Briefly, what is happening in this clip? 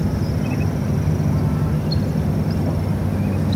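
Steady low engine hum in the background, with scattered short bird chirps and brief whistles over it.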